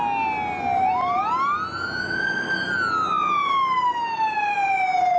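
Fire-department emergency vehicle's siren wailing loudly: the pitch falls, rises over about a second and a half, then falls slowly for about two and a half seconds before rising again near the end.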